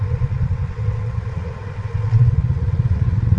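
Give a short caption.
Polaris RZR 1000 side-by-side's twin-cylinder engine running at low revs while crawling up a rock ledge.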